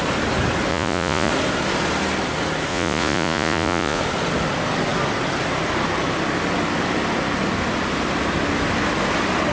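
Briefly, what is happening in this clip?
Steady road traffic noise with indistinct voices mixed in.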